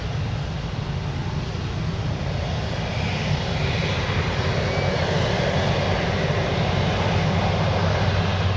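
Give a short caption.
Airbus A330-200 with Rolls-Royce Trent 700 jet engines rolling out along the runway after touchdown: a steady jet roar with a low hum beneath.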